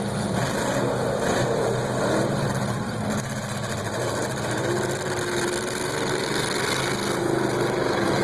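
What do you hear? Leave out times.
Several demolition derby cars' engines running together, revving up and down as the cars push and turn in the dirt.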